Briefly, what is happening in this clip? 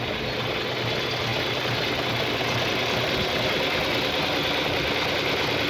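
John Deere 4240S tractor's six-cylinder diesel engine running steadily under load while pulling a mounted plough through the soil.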